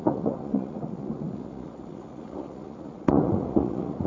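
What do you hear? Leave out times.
Distant fireworks salute shells bursting with deep, thunder-like booms.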